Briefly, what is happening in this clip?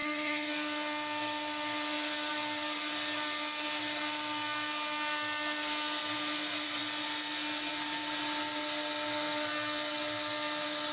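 CNC router spindle running at a steady pitch as its carving bit cuts relief patterns into a wooden panel, with a steady hiss of the bit cutting wood.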